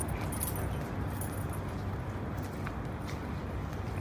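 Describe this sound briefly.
Outdoor walking ambience: a steady low hum with irregular footsteps and faint indistinct voices.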